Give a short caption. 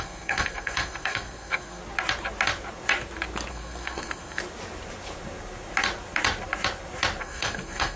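Kitchen knife slicing a zucchini into rounds, each cut ending in a sharp tap of the blade on the cutting board.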